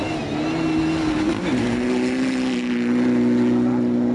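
Mitsubishi Lancer Evolution rally car's turbocharged four-cylinder engine at full throttle, its pitch climbing, dropping sharply with an upshift about one and a half seconds in, then held high as the car accelerates away on gravel.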